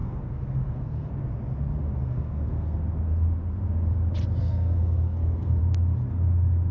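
A low, steady mechanical rumble that grows louder and cuts off suddenly about six and a half seconds in, with a few faint clicks over it.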